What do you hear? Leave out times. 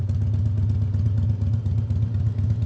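2003 Harley-Davidson Night Train's 1450cc V-twin engine idling steadily through Screaming Eagle exhaust pipes.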